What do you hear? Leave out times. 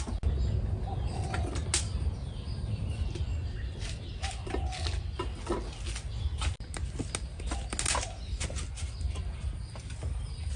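Scattered clicks and knocks of kitchen items being picked up and set down.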